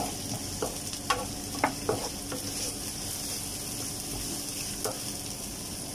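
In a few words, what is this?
frying onion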